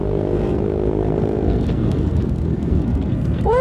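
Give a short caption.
Yamaha Aerox 155 scooter's single-cylinder engine through an aftermarket R9 exhaust, pulling hard from low speed.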